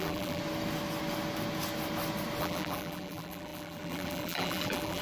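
Kitchen knife slicing through a crunchy, crumb-coated spicy snack on a ceramic plate: soft scraping, one sharp clink of the blade on the plate near the middle, and a short crunch a second or so later. A steady low appliance hum runs underneath.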